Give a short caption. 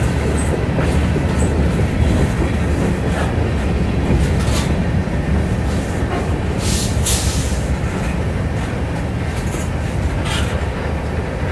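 Freight train's covered hopper cars rolling past at close range: a steady low rumble of steel wheels on the rails, with a few sharp clanks.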